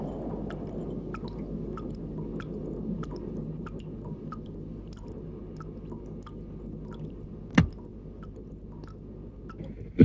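Slow, even ticking, about three ticks every two seconds, over a low rumble that fades away. A single sharp knock comes about seven and a half seconds in, and a few dull thumps near the end.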